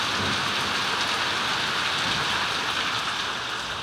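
Heavy tropical downpour: a steady, dense hiss of rain falling, fading out over the last second or so.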